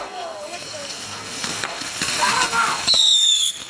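Backyard fireworks: a few sharp pops, then near the end a loud, high whistle lasting about half a second that drops slightly in pitch, from a whistling firework.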